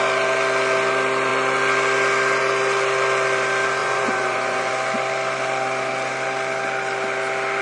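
Small engine of a motorised tea-plucking machine running steadily, a constant whine of several fixed pitches over a hiss, growing slightly fainter from about halfway.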